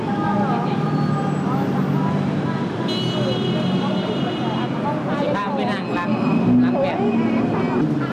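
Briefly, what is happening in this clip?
Busy city street ambience: road traffic running below, with many people talking indistinctly around.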